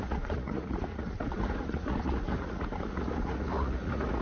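Cube Two15 downhill mountain bike on VeeTire Snap WCE tyres ridden over rough trail: a steady rumble of tyres on dirt under a rapid, irregular clatter of knocks and rattles from the bike.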